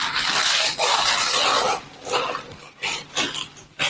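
Sheets of newspaper being folded and crumpled by hand: a dense rustle for the first two seconds, then a few scattered crinkles as the paper is balled up.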